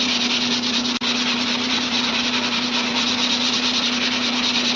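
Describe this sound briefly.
Body filler on a car's rear quarter panel being hand-sanded with sandpaper: a steady rasping rub of continuous strokes.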